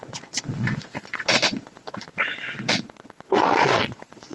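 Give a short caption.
Trading cards being handled on a tabletop: irregular short rustles, slides and soft taps as stacks of cards are picked up and moved.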